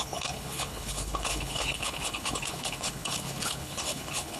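Light, irregular metallic clicks and scrapes as a hand screwdriver turns a small bolt fitted through the wall of a thin tin paint can, over a faint low hum.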